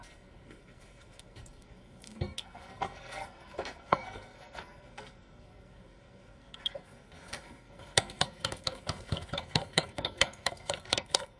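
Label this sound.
spoon and bowl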